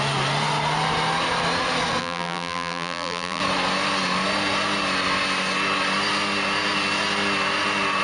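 Lada Niva engine revving up and then held at high revs, running steadily under load.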